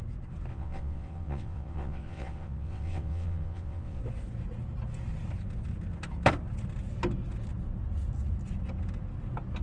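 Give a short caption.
Steady low rumble in the background with a few sharp metallic clicks of a small hand wrench working on the bolts of a Honda Pilot's coolant connecting pipe.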